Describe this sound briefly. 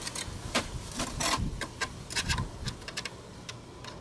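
Screwdriver prying and knocking at the cut seam of a sheet-steel scooter muffler.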